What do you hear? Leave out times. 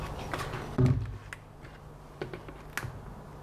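Handling noises from a black plastic bucket being turned and worked on while an LED strip is fitted inside it: scattered clicks, taps and rustles.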